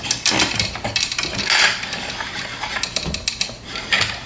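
Plastic gears of a Downspin game unit clicking as a key turns them: a run of irregular light clicks, with one louder click or clack a little under two seconds in.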